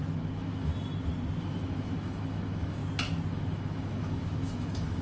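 Whiteboard eraser rubbing marker off a whiteboard over a steady low room hum, with one sharp tap a little past three seconds in.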